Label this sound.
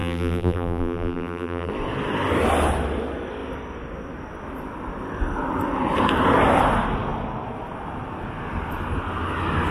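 road traffic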